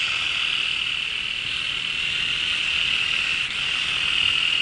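Small radio-controlled helicopter in flight, its motor and rotor giving a steady high-pitched whine.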